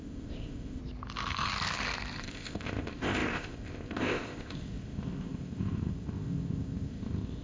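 Garlic bread with a crisp crust torn apart by hand: three rustling, crackling tears, the first the loudest. From about halfway a cat purrs, low and steady.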